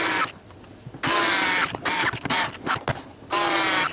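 Bosch PSR Select cordless screwdriver running in short bursts of about half a second on the screws of a pressure-washer gun's plastic handle, a pitched motor whine that starts and stops sharply. There are three main runs with a few quick blips of the trigger in between.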